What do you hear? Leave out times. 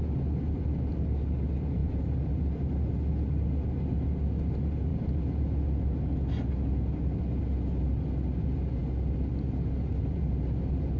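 Steady cabin noise inside a Bombardier CRJ 700 airliner descending on approach: a deep, even rumble of its two rear-mounted General Electric CF34 turbofans and the airflow past the fuselage.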